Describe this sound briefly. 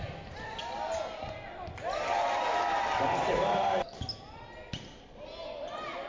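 Basketball game sounds on a hardwood gym court: a ball dribbled, sneakers squeaking, and voices from players and spectators, echoing in a large gym.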